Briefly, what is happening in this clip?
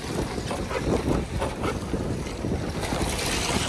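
Strong wind buffeting the microphone over choppy sea, with water splashing and slapping against the hull of a Hobie pedal kayak.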